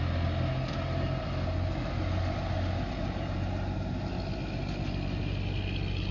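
A heavy diesel engine idling steadily.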